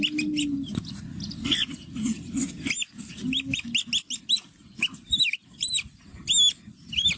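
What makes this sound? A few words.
animal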